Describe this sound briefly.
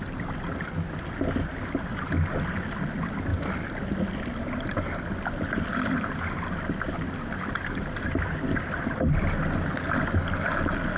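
Water splashing and rushing along the hull of an Epic V7 surfski as it is paddled through choppy waves, with the splash of paddle strokes.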